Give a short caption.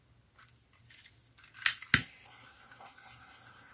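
A few light clicks.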